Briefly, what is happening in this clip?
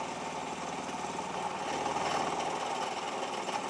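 Dore Westbury vertical milling machine with an end mill taking a cut in a metal column, the cutter chattering steadily as it throws off chips.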